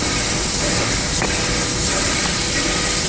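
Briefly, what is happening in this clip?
Victorian Railways R-class 4-6-4 Hudson steam locomotive R766 standing with steam hissing steadily, a faint steady whine underneath.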